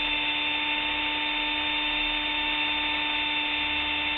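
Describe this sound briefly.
Brushed universal motor from a kitchen mixer running unloaded on low-voltage DC, its gear pinions removed: a steady whine over a hiss of brush noise.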